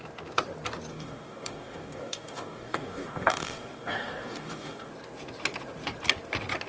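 Sparse small clicks and taps of a screwdriver and of the metal and plastic parts of a cassette deck mechanism being handled while its Torx screws are undone and it is worked loose, with a louder short scrape about three seconds in.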